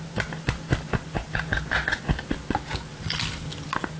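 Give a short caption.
Pressed highlighter powder being scraped and broken up in its plastic compact with a plastic spatula: quick scratchy crunching with many small clicks.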